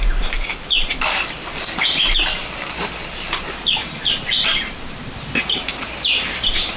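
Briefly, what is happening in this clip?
Birds chirping over quick, repeated scraping strokes in sandy soil as a bamboo stick and bare hands dig and smooth the ground.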